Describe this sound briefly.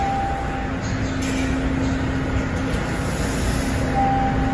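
Bombardier T1 subway train standing at the platform with a steady electrical hum.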